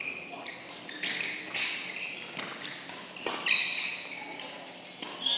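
Badminton rally: sneakers squeaking on the court floor and racket strikes on the shuttlecock, with a sharp hit about three seconds in and another near the end.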